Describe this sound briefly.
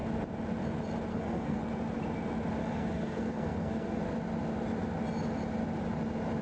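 A Kirow KRC 1200 rail crane's engine runs at a steady pitch, a constant hum that does not change. Faint, brief high squeaks come now and then over it.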